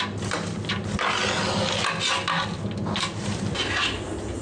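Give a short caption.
Diced carrots and onions being stirred in a large stainless steel stock pot, a metal utensil scraping and clattering against the pot with a run of sharp clicks.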